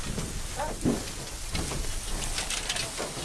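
Steady rushing noise with irregular rustles and knocks as mesh sacks of onions are lifted, carried and loaded onto a truck.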